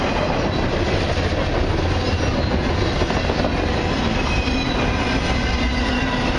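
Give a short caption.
Freight cars of a long mixed freight train (tank cars, covered hoppers and autoracks) rolling past close by: a steady rumble of steel wheels on the rail, with faint high squeals from the wheels now and then.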